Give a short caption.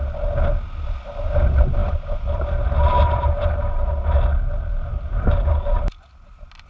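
Wind buffeting the microphone in long gusts, a low rumble that swells and drops several times, with a few sharp snaps between the gusts.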